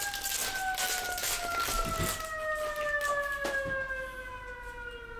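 A siren wailing, its pitch falling slowly and steadily. Over it come short crinkles and clicks from a foil card pack being torn open and the cards being handled.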